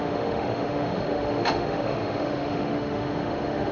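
A steady mechanical hum with one constant low tone, like a fan or refrigeration unit running, and a single sharp click a little before the middle.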